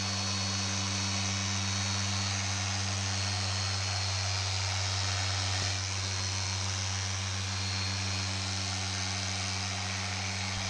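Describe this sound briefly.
Dual-action orbital polisher compounding a car's paint.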